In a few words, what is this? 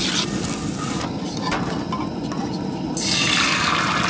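whisking eggs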